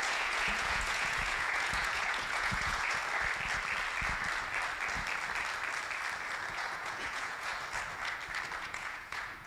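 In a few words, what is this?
applause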